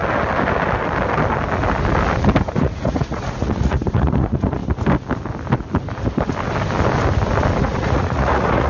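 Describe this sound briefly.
Jet boat running fast up a shallow river: wind buffeting the microphone over the engine and rushing water.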